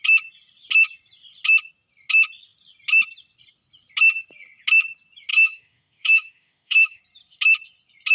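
Grey francolin calling: a run of about thirteen loud, shrill notes, one every two-thirds of a second or so, with a slightly longer pause about four seconds in.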